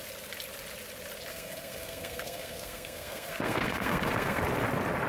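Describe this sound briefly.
Sea surf washing in steadily.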